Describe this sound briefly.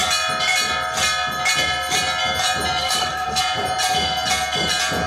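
Hindu temple bells rung rapidly and without pause.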